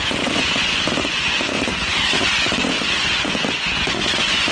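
Fireworks crackling in a rapid, uneven string of sharp cracks over a continuous rushing noise.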